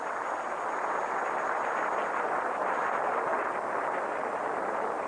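Large arena crowd applauding and cheering, a steady wash of clapping that swells slightly about half a second in.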